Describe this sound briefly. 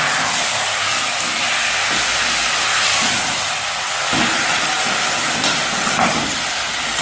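Chicken pieces sizzling steadily in hot oil with garlic and onion in a pan as they are stirred and turned.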